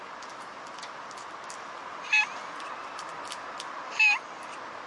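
Black cat meowing twice: two short, loud meows about two seconds apart, the second ending in a falling hook.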